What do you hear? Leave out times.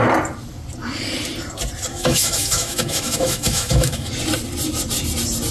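Soft paintbrush scrubbing a wet antenna tuner's circuit board and chassis with dish-detergent suds, a light scratchy rubbing.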